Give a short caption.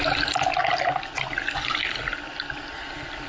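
Ocean whitewater foam fizzing and sloshing around a camera held at the water's surface in a waterproof case.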